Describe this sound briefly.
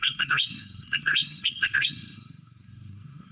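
Bulbul giving harsh, rapid chattering 'rik' calls, the aggressive call type.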